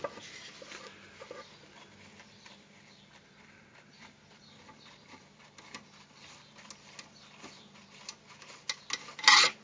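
Light clicks and scrapes of a screwdriver working the screws of a Johnson Model D fare box's motor housing, then, about nine seconds in, a short run of loud metallic clanks as the sheet-metal housing is worked apart.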